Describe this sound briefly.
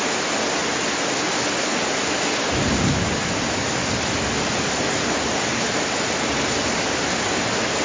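Steady rain falling.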